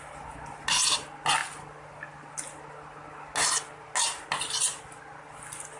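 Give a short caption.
Metal spoon scraping and clinking against a plate, scooping up the last bits of food, in a string of short, irregular scrapes and clinks.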